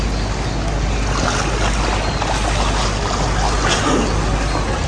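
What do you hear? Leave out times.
Steady wash of moving floodwater in a flooded street, with a constant low rumble underneath.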